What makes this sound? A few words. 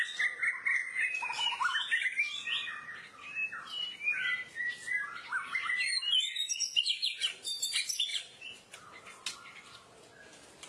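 white-rumped shama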